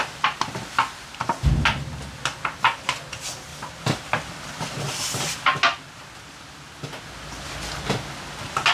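Cooking pots and utensils clinking and knocking in a quick, irregular series, with one heavier dull thump about one and a half seconds in.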